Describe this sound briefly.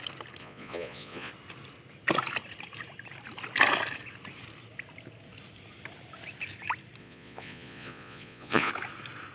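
Live fish flapping in a wet cast net while it is handled to pick them out.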